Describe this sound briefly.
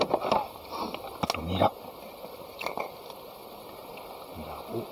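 Scattered sharp clicks and knocks.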